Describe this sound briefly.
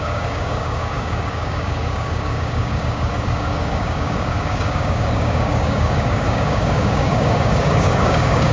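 Diesel locomotives of Alco type approaching with a train, the engine rumble growing steadily louder over the half minute, with a faint steady tone above it.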